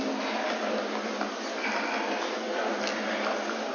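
Lecture-hall room tone through the microphone and sound system: a steady hum and hiss with a faint indistinct murmur.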